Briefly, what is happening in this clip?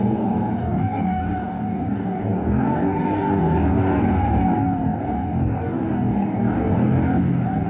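Sportbike engine revving hard during a burnout, its pitch rising and falling several times, with the rear tyre spinning and screeching on the asphalt.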